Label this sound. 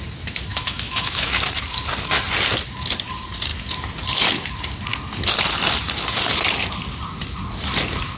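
dry leaves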